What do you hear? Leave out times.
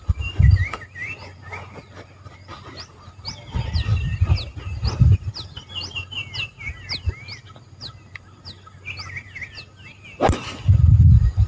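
A golf tee shot.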